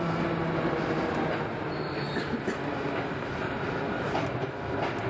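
MP05 rubber-tyred Paris Métro train running through a tunnel, heard from inside the front car. A steady rolling rumble carries a low motor hum that fades about half a second in, with a few light clicks.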